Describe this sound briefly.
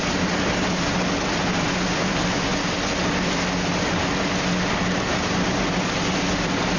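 Steady mechanical noise of factory machinery and fans running, an even rushing hum with a few faint steady tones.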